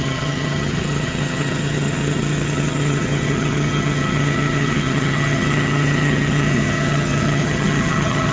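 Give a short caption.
Case 446 garden tractor's engine running steadily under a light load, with a steady high whine over it, growing louder as the tractor drives closer.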